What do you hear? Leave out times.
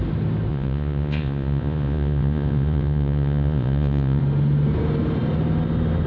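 Car engine and road noise heard from inside the cabin while driving: a steady low hum that shifts pitch a couple of times as engine speed changes.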